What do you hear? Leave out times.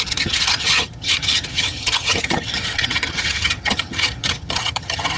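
Small scissors fussy-cutting through a thin book page, with many short, irregular snips and the paper rustling as it is turned.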